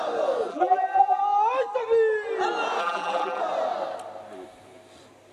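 A large crowd chanting a slogan in unison. There is one long, drawn-out shouted call from about a half to two and a half seconds in, rising in pitch near its end, then a wash of many voices that dies away about four and a half seconds in.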